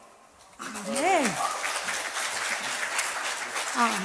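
The choir's last sung note dies away to near silence, then about a second in the audience starts applauding and keeps on clapping. A short call that rises and falls in pitch sounds over the start of the applause.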